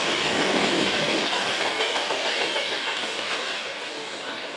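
Loaded freight train's last gondola cars rolling by on the rails: steady steel-wheel hiss with a few wheel clicks, fading away as the end of the train passes and recedes.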